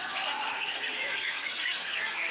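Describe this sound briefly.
Many caged white-rumped shamas (murai batu) singing at once: a dense, unbroken chorus of overlapping whistles, trills and chirps, with some lower whistled notes gliding up and down.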